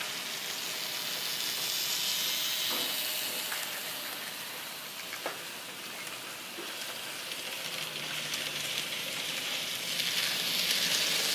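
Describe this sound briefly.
N scale model freight trains rolling on the layout's track.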